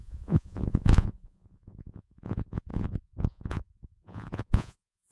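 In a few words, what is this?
microphone noise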